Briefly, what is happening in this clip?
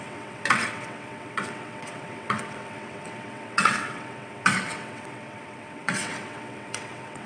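A metal spoon and fork clinking and scraping against a ceramic plate, with about a dozen sharp, irregularly spaced clicks as spicy instant noodles are scooped up, alongside noodle slurping and eating sounds.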